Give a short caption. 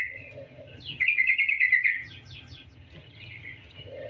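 Yellow-vented bulbul (trucukan) singing.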